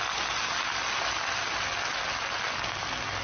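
Gongura (sorrel) leaves sizzling steadily in hot oil in a clay pot.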